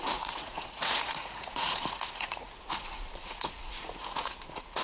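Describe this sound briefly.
Footsteps crunching through dry leaf litter and twigs on a forest floor at a walking pace, each step a short crackle.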